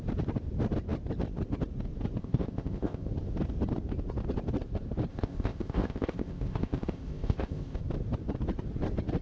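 Wind buffeting the microphone of a roof-mounted camera on a car moving at road speed: a loud, gusty rumble that never lets up.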